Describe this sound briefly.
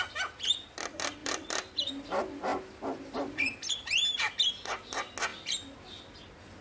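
Male Javan myna singing vigorously: rapid runs of short, sharp whistled and chattering notes in bursts with brief pauses between them.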